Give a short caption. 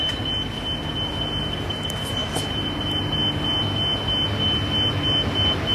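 Diesel locomotives FL 220 and VL 361 approaching at the head of a container train, their engines a low steady drone that grows slowly louder.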